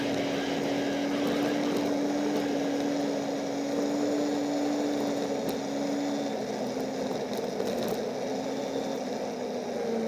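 A small vehicle engine running at a steady cruising speed while riding. Its pitch dips a little about nine and a half seconds in and picks back up near the end.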